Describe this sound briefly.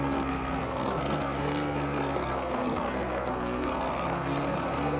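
Classic 50cc two-stroke racing moped engine heard close up from onboard, running hard with the revs rising and dropping again and again.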